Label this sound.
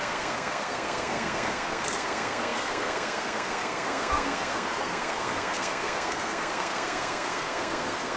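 river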